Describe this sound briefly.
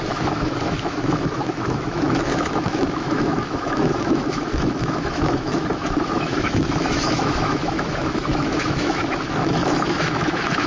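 Steady rush of wind and water from a Santana 525 sailboat under way, its hull moving through the water and wind blowing across the microphone.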